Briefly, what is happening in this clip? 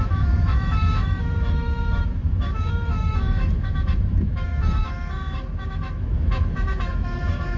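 Indonesian bus's multi-tone 'telolet' basuri horn playing a tune of stepped notes over and over, over the low rumble of road traffic.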